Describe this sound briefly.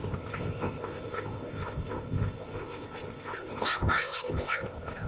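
A cow being hand-milked: milk squirting in repeated short strokes into a steel pail, with faint voices in the background.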